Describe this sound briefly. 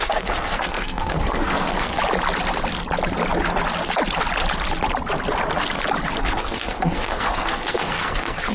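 River water rushing and splashing around a small paddled boat.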